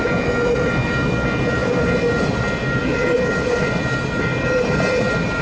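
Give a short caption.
Empty freight wagons rolling past close by, wheels running on the rails in a steady, heavy rumble. A steady high ringing tone sits over it.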